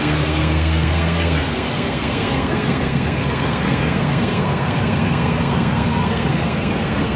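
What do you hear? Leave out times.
Mercedes-Benz O345K bus's turbocharged OM447hLA straight-six diesel running under way with a burst exhaust, a steady low drone under a high whine that slowly rises and falls.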